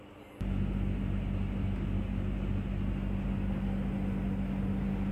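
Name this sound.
machine hum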